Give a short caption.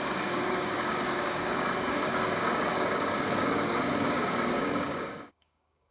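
Metal lathe running while a carbide insert turns a small metal part, a steady machine whine and cutting noise. It stops abruptly, a single click sounds in the quiet gap.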